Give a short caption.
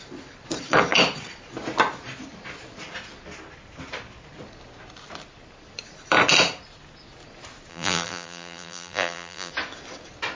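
Hard objects being handled and set down: a string of irregular knocks and clatters.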